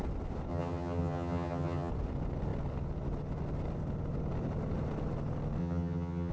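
Motorcycle cruising at speed: wind rushing over the microphone with the engine's steady drone underneath. The engine's note becomes clearer and holds steady from about two seconds in.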